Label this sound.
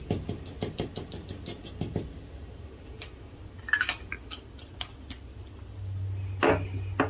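fountain pen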